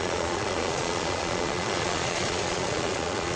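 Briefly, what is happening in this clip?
Boeing 737-900ER's CFM56-7B turbofan engines running at low thrust as the airliner taxis onto the runway: a steady jet rumble with a faint high whine, holding level throughout.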